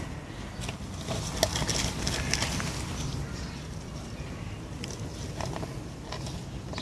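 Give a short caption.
Ferrets scampering over gravel and around a corrugated plastic drainage pipe.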